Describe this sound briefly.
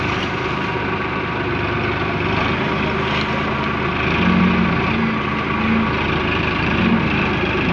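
Tractor diesel engine running steadily while it powers the hydraulic grab crane mounted on it, which is lifting sugarcane.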